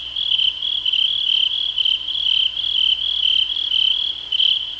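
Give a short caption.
Crickets chirping in a steady, rhythmic pulse: the recorded cricket chorus that opens the album.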